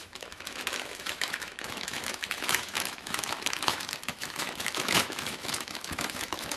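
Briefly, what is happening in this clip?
Thin plastic packaging, a white poly mailer bag and a clear plastic bag, crinkling as hands open it and pull out the contents.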